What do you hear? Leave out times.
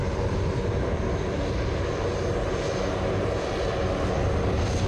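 Twin Pratt & Whitney PT6A turboprops of a Beech B200C Super King Air running as it taxis and turns around on the runway: a steady turbine whine over propeller noise.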